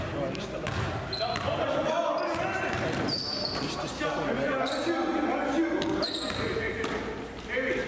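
A basketball bouncing on a gym floor as it is dribbled, with short high squeaks from sneakers on the court a few times. Players' voices echo through the hall.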